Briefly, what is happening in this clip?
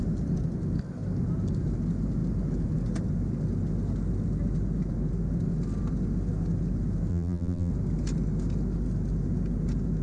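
Steady cabin drone of an Airbus A330-200 in flight, engine and airflow noise, heavy in the low end. A few light clicks of plastic meal-tray items being handled sound over it.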